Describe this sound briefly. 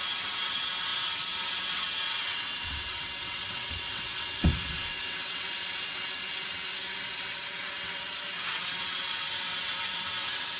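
Small DC motors and plastic gearboxes of a Gakken Digirobot 01 line-drawing robot whining steadily as it drives over paper, the whine shifting in pitch a few times.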